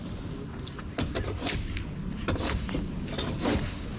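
Long-handled shovel scraping across a gravel-surfaced flat roof during tear-off: a run of rough scrapes and gravel crunches starting about a second in.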